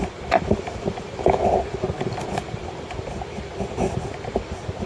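A few sharp clicks and knocks, the loudest three within the first two seconds, then fainter scattered ticks over a low steady hiss.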